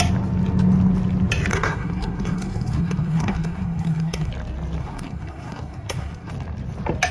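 Metal spoon stirring cooked watermelon rind pieces in an aluminium pot, with about six sharp clinks of spoon against the pot over a steady low simmering sound that fades about halfway through.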